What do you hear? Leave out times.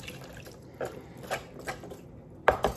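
Wire whisk stirring brine in a plastic container: the liquid sloshes, with the whisk clicking against the container now and then.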